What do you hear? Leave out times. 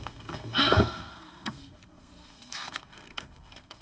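Paper rustling and small knocks as the pages of a large book are turned and handled at a desk.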